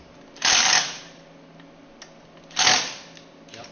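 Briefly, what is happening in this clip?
Cordless impact driver hammering on a frame mount bolt in short bursts.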